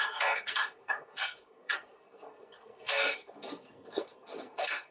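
Black steel hex bolts with spring washers clinking and rattling against a metal trolley frame as they are pushed into the bolt holes of the gas bottle shelf: a string of short metallic clicks and clanks, the loudest about three seconds in and again near the end.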